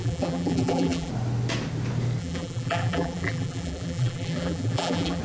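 Screwdriver turning out the cover screws of a metal instrument case: scattered small ticks and clicks, with one sharper click about five seconds in.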